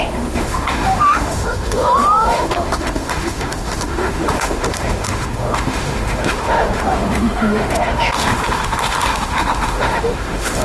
Viaduct Pond, Hampstead, London - Frozen Pond
Hampstead Heath frozen pond, kids playing with the ice, breaking ice, ice sounds, pulling a dog from the water